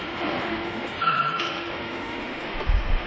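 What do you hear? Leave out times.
A pause between spoken phrases, filled by a steady low electrical hum and hiss from the microphone and recording.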